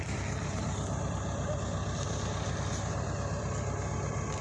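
Tractor engine running steadily with a low, even drone while it pulls a planter sowing maize.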